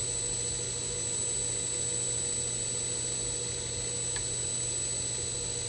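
G0704 milling machine, converted to belt drive with a 1.5 horsepower motor on a VFD, running steadily without cutting: an even hum with a steady high-pitched whine over it. A single faint click about four seconds in.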